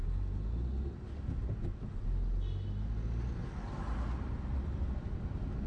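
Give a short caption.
Car driving through city traffic, heard from inside the cabin: a steady low rumble of engine and road. Short car horn toots sound during the drive.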